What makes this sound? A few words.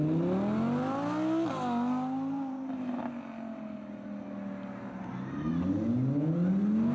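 sports car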